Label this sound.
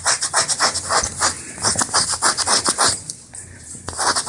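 scratch card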